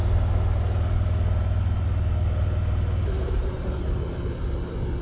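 Motorcycle running down the road, with a steady low engine drone under wind and road noise. The drone eases off a little past the halfway point.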